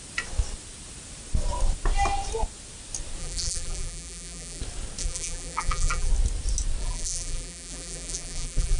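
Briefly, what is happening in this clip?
Scattered light clicks and ticks of small tools being handled at a circuit-board soldering bench, with low bumps in between.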